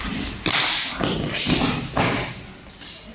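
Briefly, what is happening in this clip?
Feet shuffling and thudding on foam training mats as a wrestler drops to one knee from the clinch, grabs a single leg and springs straight back up.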